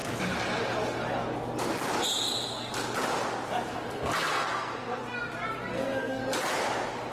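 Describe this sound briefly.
Squash ball and racquet hits, sharp thwacks that echo in the court, come a few times over a steady din of hall noise and distant voices.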